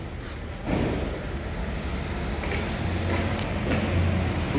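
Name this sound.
bang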